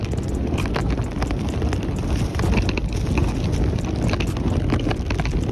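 Wind buffeting the microphone: a loud, steady rumble with frequent short crunchy clicks from snow.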